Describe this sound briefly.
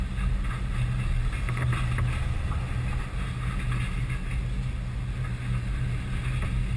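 Freight train cars rolling past: a steady low rumble of steel wheels on rail, with a hiss of higher noise over it.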